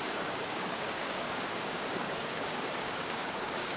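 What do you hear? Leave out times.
Small mountain stream rushing and splashing over rocks, close by and steady.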